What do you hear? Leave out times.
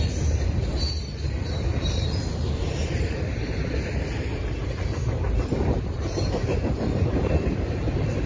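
Double-stack container train rolling past at close range: steady rumble and clatter of steel wheels on rail with faint wheel squeal.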